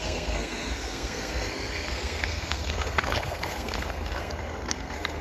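Low wind rumble on the microphone with scattered crunching steps in snow.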